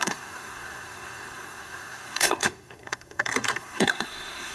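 Piano-key buttons of a small RCA portable cassette recorder clacking as they are pressed several times: once at the start, once about two and a half seconds in and a few times around three and a half to four seconds in. Between presses the small tape motor runs faintly, and a steady tape hiss follows the last press.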